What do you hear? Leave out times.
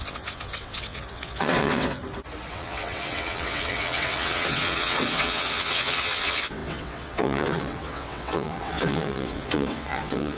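Cassava deep-frying in a pot of hot oil, the oil sizzling.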